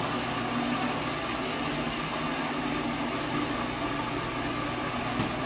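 Food processor motor running steadily, its blade grinding raw sunflower seeds with sugar and salt at the start of making sunflower-seed butter.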